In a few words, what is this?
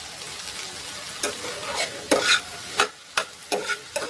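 stir-frying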